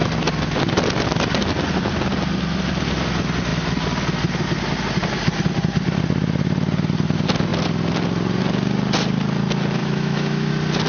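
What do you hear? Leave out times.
Sport motorcycle engine heard from on board the bike.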